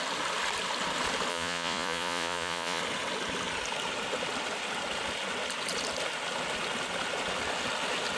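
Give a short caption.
Shallow creek water running and trickling steadily, with a few light clicks scattered through it.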